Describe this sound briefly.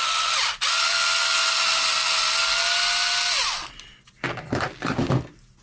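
Cordless electric screwdriver spinning out a bolt from an RC truck's rear end.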